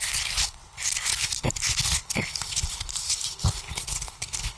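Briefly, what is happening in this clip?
Crinkly plastic packaging rustling and crackling close to the microphone.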